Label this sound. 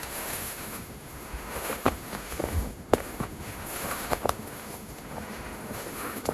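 footsteps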